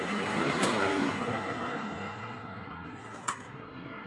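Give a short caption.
Road traffic passing close by. Several vehicles swell and fade.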